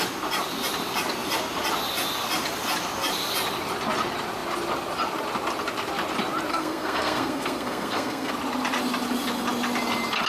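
Peckett tank steam locomotive 'Harrogate' running past on 2 ft narrow-gauge track, with steam hissing and wheels clicking along the rails. A short loud knock about ten seconds in.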